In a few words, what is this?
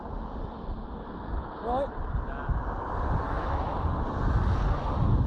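wind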